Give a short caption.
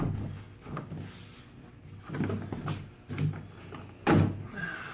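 A plastic track adapter being forced along a kayak's accessory track, scraping and catching on the raised round-headed screws that hold the track down.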